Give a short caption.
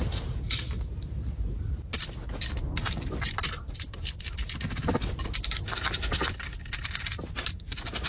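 A ratchet clicking in quick runs, with tools scraping on metal, as the lower bellhousing bolts are undone.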